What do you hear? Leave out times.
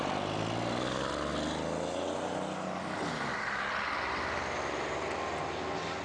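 Volvo FH tractor unit's diesel engine pulling hard through the gears, its pitch climbing in steps and dropping back at each shift, the exhaust stacks loud and smoking.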